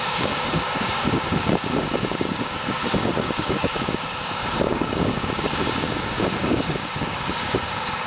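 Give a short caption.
New Holland 2025 self-propelled forage harvester running under load while chopping grass silage: a loud, steady machine drone with a high whine held throughout, and a tractor with a silage wagon running alongside.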